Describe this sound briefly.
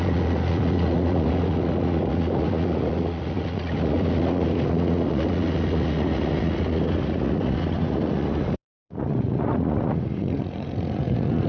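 Motorcycle engine running steadily under load on a steep uphill road, with heavy wind rumble on the microphone.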